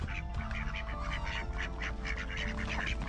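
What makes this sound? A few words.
duck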